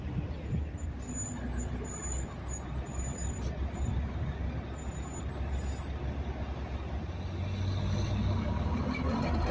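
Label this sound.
truck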